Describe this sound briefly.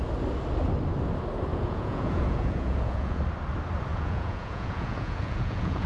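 Road and engine noise of a car driving along a city street, a steady low rumble with wind buffeting the microphone.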